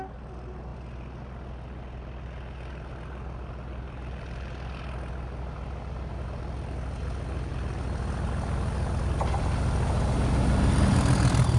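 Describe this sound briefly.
Diesel locomotive hauling a train approaching along the line.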